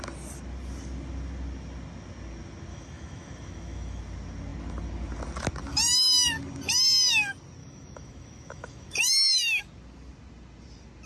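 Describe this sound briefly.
Meows.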